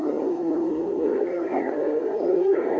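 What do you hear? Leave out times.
A group of wolves howling together in chorus: several long, overlapping howls that slide up and down in pitch.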